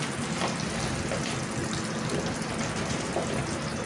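Spiced chana dal gravy sizzling steadily in a kadhai, with a few soft clicks as raw pumpkin cubes are dropped into the pan by hand.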